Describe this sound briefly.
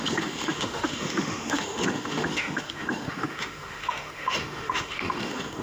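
Bullock and ploughman stepping over dry, stony soil as a wooden bullock-drawn plough scrapes through it: an irregular patter of short clicks and ticks over a low crunching rustle.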